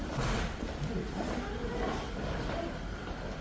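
One loud, sharp thump about half a second in, over a steady murmur of faint, indistinct voices.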